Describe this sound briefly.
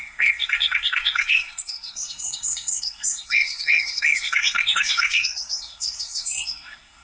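At least two songbirds singing.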